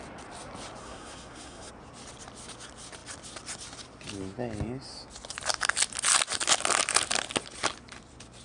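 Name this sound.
card pack wrapper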